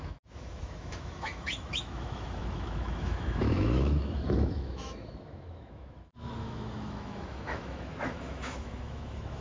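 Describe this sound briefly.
Classic diesel trucks, among them a Volvo F10 and a Scania 142, driving past one after another, heard as a run of short clips that cut off abruptly.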